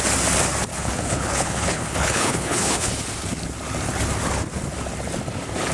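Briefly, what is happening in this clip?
Wind buffeting the microphone aboard a boat: a loud rushing noise that swells and dips in gusts, over a low rumble.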